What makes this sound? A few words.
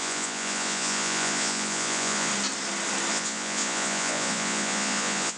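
hum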